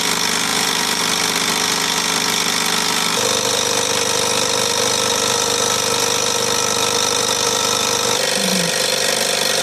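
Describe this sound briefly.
Alpha-type Stirling hot-air engine models running steadily, giving a fast, even mechanical clatter from their pistons, crank linkage and flywheel.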